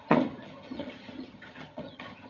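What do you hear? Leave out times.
Chickens clucking and chirping softly.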